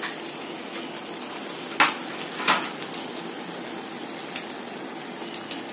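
Light clinks and knocks of kitchen utensils against a metal cooking pot, a few short ones with two louder knocks a little after one and a half and two and a half seconds in, over a steady background hiss.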